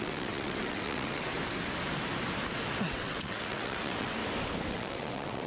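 Mountain stream rushing over rocks: a loud, steady rush of water, the stream running high.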